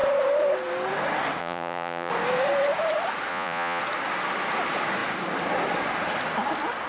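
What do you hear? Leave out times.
Hens pecking and scratching through a compost pile of dry leaves and grain, a steady rustle with small ticks.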